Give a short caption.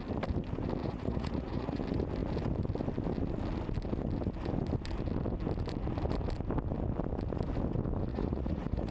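Wind buffeting the microphone of a bicycle-mounted camera while riding, over steady road and tyre noise, with scattered small clicks and knocks throughout.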